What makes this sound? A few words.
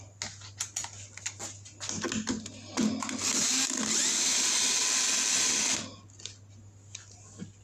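cordless screwdriver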